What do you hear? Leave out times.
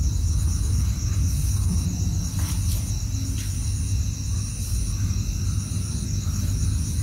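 Crickets chirping steadily: a continuous high trill with a higher note pulsing at an even pace above it, over a low steady hum.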